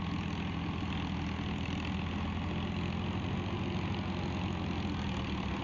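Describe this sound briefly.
Massey Ferguson 260 tractor's diesel engine running under load together with a tractor-driven forage harvester chopping silage. The drone is loud and steady throughout.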